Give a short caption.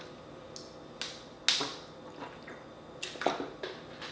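A few separate sharp clicks and crackles from close-miked eating and from a plastic water bottle being handled and drunk from.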